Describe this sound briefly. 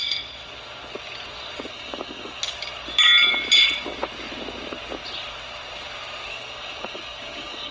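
Steel pitching horseshoes clanking with a ringing metallic sound, about eight separate strikes spread through, a few coming in quick doubles, as shoes hit one another and the steel stake.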